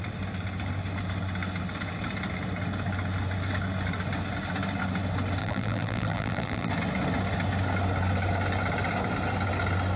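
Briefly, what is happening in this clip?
Kubota DC70 rice combine harvester's diesel engine running steadily while the machine cuts and threshes rice, a constant low hum.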